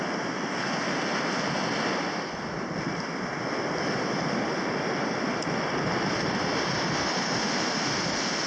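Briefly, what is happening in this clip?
Sea surf breaking and washing along a beach, a steady rushing wash with wind buffeting the microphone.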